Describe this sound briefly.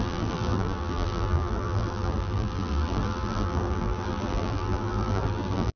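Boat's outboard motor running at speed, with wind and rushing water.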